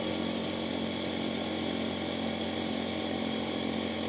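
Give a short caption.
DeVilbiss PAFA125-1 2.5-gallon air compressor running steadily, its pump filling the tank as the pressure climbs. It runs like new on a newly installed pressure switch.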